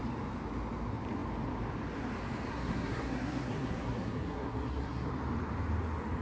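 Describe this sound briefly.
Street traffic.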